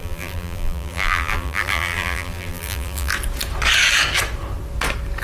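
Yellow glossy slime with gold stars being handled and pressed into a small plastic tub: faint sticky crackles and clicks, then a short, louder squelching rush about three and a half seconds in.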